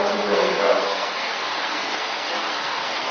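A man's voice, amplified by a microphone in a large hall, trails off during the first second, followed by a steady hiss of room noise with no speech.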